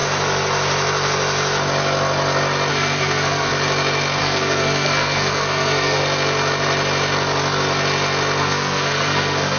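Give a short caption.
Warco WM16B milling machine running steadily at about 715 rpm, its loose top cover rattling and vibrating on the head.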